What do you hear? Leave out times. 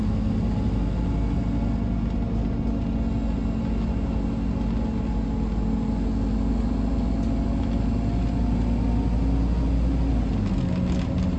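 Scania N230UD OmniCity double-decker bus on the move, heard inside the lower deck: the rear-mounted five-cylinder diesel drones under a steady road rumble, its pitch rising and falling as the bus speeds up and eases off.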